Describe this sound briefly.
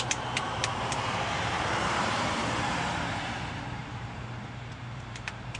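A road vehicle passing.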